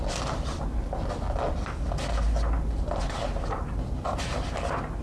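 Magazine pages being turned and handled: a string of short, irregular paper rustles and swishes.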